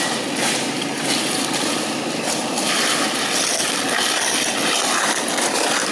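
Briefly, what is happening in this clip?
Dry fallen leaves rustling and crackling as they are moved and pressed, over a steady outdoor hiss.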